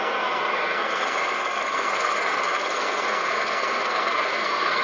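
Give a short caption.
Lodge & Shipley metal lathe running while a tool faces off a spinning brass nut blank, a steady mechanical whine with cutting noise, sped up two and a half times.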